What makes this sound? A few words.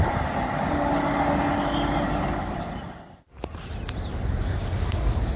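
wind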